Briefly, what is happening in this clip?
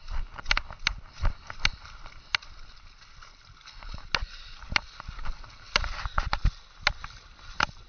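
Running footsteps splashing through shallow muddy water and landing on wet gravel.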